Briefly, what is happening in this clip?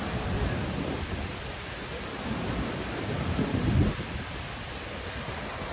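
Tegenungan Waterfall pouring into its plunge pool.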